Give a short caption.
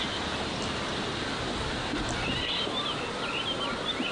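Small birds chirping on and off in the background, with a few knocks of a cleaver chopping lamb on a wooden cutting board.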